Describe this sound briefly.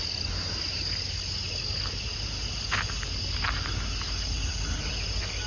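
Insects chirring steadily in a high, even tone.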